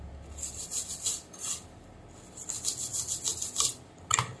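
A bristle brush scrubbing a circuit board in quick scratchy strokes, in two runs with a short pause between them, followed by a sharp click near the end.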